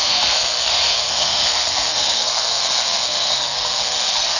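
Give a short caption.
Uniden handheld CB radio's speaker hissing with steady open-squelch static on channel 19, swelling a little now and then.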